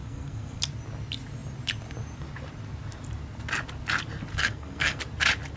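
Toddler sucking on a plastic sippy cup, a run of short wet sucking sounds about two a second starting a little past halfway, drawing air from a cup that has run out of water. A few faint clicks come before it.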